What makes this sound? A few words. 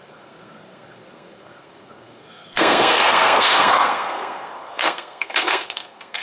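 rifle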